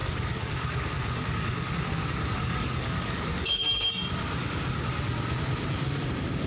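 Rusi Mojo 200 motorcycle engine idling steadily, with a short horn beep about three and a half seconds in from the handlebar horn button.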